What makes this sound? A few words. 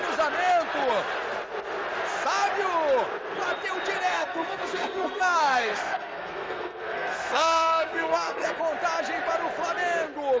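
crowd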